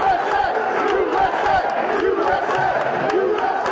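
Large crowd cheering and shouting, many voices at once, loud and sustained, with sharp claps scattered through.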